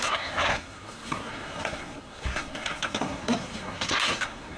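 Cups and dishes clinking and knocking as they are handled, about five separate strikes, the loudest right at the start.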